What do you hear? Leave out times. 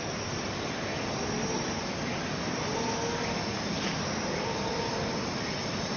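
A steady high-pitched insect trill over a constant outdoor background hiss.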